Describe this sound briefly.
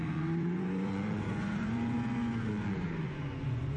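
1983 Yamaha SS 440 snowmobile's two-stroke engine at racing speed, heard from on the sled, its revs climbing and dropping with the throttle over a steady rush of track and wind noise.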